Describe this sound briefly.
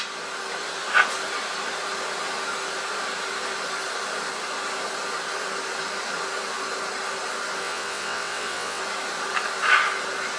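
A steady airy hiss of background noise, with a few light clicks and taps from a glass nail-polish bottle and its cap being handled.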